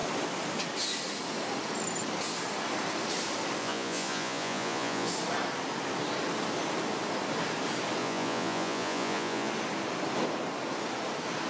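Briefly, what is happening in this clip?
Loud, steady roar of foundry machinery, with a few sharp metallic clanks scattered through it.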